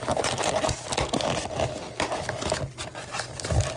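Hands opening a cardboard trading-card hanger box and handling the cellophane-wrapped card stack inside: irregular crinkling with scattered sharp clicks of card stock and plastic.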